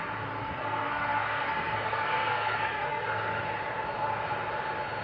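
Jet engines of a Boeing 747-400 freighter during its landing roll-out: a steady rushing jet noise with a held whining tone, swelling about one to three seconds in and then easing a little.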